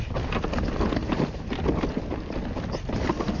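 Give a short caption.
Wind rushing over the camera's microphone on a mountain bike going down a trail, with tyres and bike clattering over rough ground.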